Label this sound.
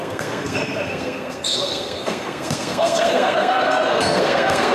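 futsal match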